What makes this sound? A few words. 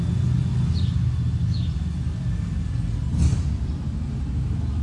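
blowing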